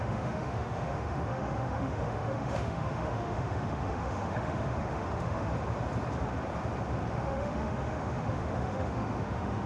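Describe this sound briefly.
Busy street ambience: a steady wash of road traffic with indistinct voices of people talking nearby.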